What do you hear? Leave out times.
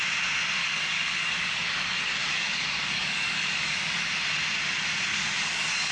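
Jet engines of a Ryanair Boeing 737 at taxi power as it rolls past close by: a steady whine over a continuous rushing noise.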